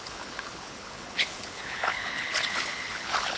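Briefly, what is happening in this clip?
Icy lake water sloshing and slush ice crunching as a person lowers himself into a hole cut in the ice.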